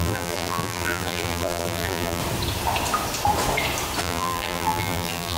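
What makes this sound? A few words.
water drip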